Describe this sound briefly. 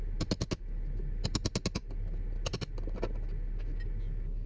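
Bucket truck's engine running steadily.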